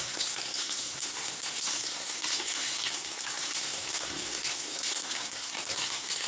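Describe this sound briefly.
A large semolina-coated fish fillet frying in hot oil in a kadai: a steady crackling sizzle with many small pops of spattering oil, the fish being browned until crisp.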